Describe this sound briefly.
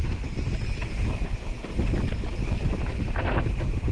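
Wind buffeting the microphone of a mountain bike riding down a rough dirt trail, over a steady low rumble, with frequent short clicks and knocks from the bike jolting over bumps.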